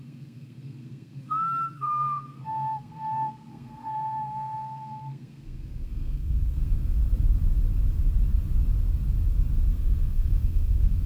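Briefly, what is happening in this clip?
A person whistling a few short, pure held notes, one after another with small slides between them.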